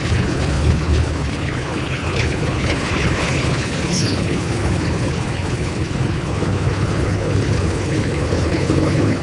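Street traffic on a wet road: motorcycle and car engines passing, their pitch rising and falling, over steady traffic noise.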